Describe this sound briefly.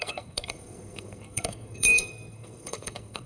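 Aviation snips cutting thin aluminium sheet: a scattering of small snips and clicks.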